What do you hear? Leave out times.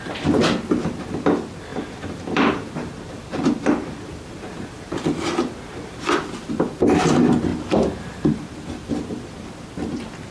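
Bar clamps being worked and taken off cedar boards on a workbench: scattered knocks, clicks and rubbing of the clamps against wood.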